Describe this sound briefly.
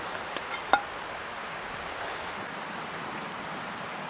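Turkey sausages sizzling in a frying pan over a campfire: a continuous hiss with scattered sharp pops.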